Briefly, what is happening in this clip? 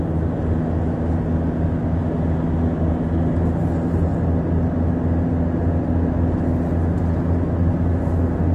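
Maruti Suzuki car driving on a highway, heard from inside the cabin: a steady low engine hum over tyre and road noise.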